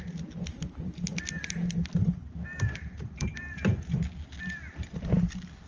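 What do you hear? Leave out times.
Footsteps on dry grass, with the knocks and rattles of keys and handling.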